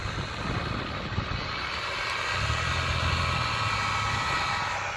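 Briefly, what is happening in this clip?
Steady road and wind noise of a car driving on a paved road.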